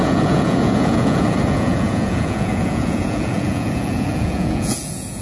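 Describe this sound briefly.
Heavy fire truck diesel engines: an aerial ladder truck drives past, its engine rising in pitch and growing louder.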